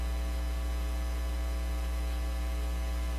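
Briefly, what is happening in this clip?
Steady electrical mains hum with a buzz of many fixed tones above it, unchanging throughout. No speech is heard.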